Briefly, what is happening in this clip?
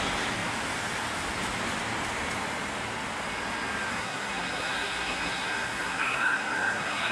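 Steady city street traffic noise.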